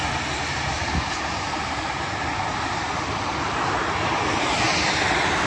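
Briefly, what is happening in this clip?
A city tram running with a steady low rumble, overlaid by high whines that slide down in pitch several times.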